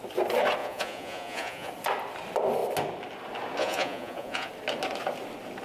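Handling knocks and clicks as a wireless mic receiver and an accessory tray are picked up and set onto the top of a portable PA speaker. An irregular run of sharp knocks, the loudest a little under two and a half seconds in.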